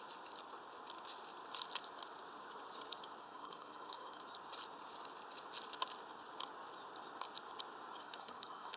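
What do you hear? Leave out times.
Red squirrel cracking and chewing sunflower seeds: faint, irregular crunches and clicks of the husks splitting, often several in quick succession.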